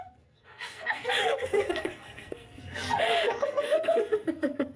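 Girls laughing loudly in bursts, with a brief pause about half a second in.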